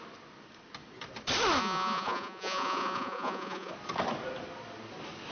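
Pneumatic impact wrench run in two bursts, a longer one about one and a half seconds in and a shorter one just after, each a loud air hiss with a whine that falls as the air motor spins down after freeing a bolt of the car's underbody panel. A sharp click follows about four seconds in.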